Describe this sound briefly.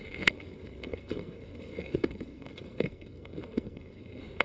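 Climbing movement on a snowy rock ridge: steps crunching in snow and scraping on granite.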